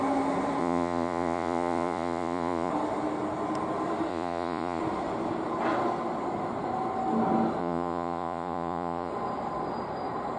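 Class 317 electric multiple unit pulling away and receding down the line, its traction motors giving a hum that rises slightly in pitch as it gathers speed, over wheel and rail noise that fades gradually. A few faint clicks come from the track.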